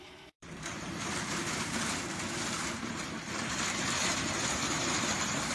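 Small motorised speeder cart driving across a concrete yard: a steady rumbling noise that starts after a brief dropout about half a second in.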